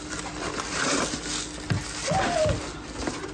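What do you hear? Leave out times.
A cardboard box being opened and unpacked by gloved hands: irregular taps, knocks and scrapes of the cardboard flaps and packaging.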